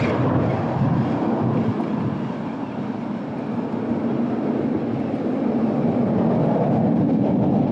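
Wind buffeting the microphone as a steady low rumble, swelling louder near the end.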